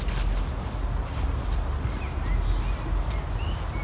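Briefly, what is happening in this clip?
Small woodland birds chirping in short notes, with a few thin, held whistles, over a low steady rumble. Irregular footsteps and clicks on a dirt forest path come through as a walker moves along.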